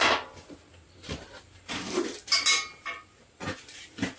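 Plastic bags of small metal hardware and brackets being handled and set down: crinkling plastic with a few light metallic clinks, the clearest a short ringing clink about two and a half seconds in.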